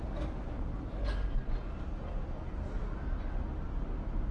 Wynyard Quarter, Auckland, New Zealand - Hammering metal
Riggers erecting scaffold for construction of Wynyard Quarter apartments.
PCM-D50 w on-board mics.